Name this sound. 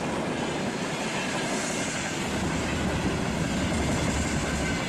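freight train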